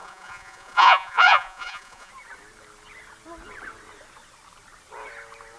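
Red-breasted goose calling at close range: two loud, high-pitched, squeaky notes in quick succession about half a second in, then a fainter third. Quieter bird calls carry on in the background.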